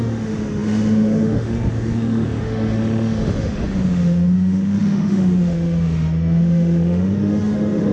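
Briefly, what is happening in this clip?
Jet ski engine running under way, its pitch rising and falling with the throttle over the rush of water and spray.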